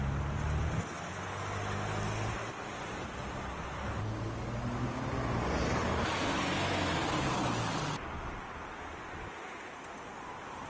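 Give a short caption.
Classic cars driving past one after another, their engines running and rising and falling in pitch as they pull away and pass. The sound changes abruptly several times as one short clip follows another.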